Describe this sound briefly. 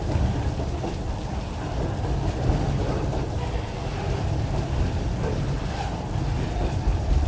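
Loaded freight wagons carrying eucalyptus logs rolling past on the rails, making a steady deep rumble, under heavy rain hissing on the platform and wagons.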